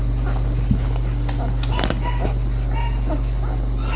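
Two-week-old puppies nursing, letting out several short, high squeaks and small whimpers, with a few soft clicks, over a steady low hum.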